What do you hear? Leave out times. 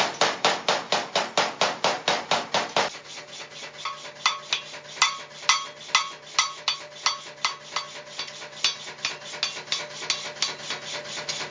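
Blacksmith's hammer striking a red-hot iron bar on the anvil in fast, even runs of blows. The later strikes carry a clear ring. A steady low hum runs underneath.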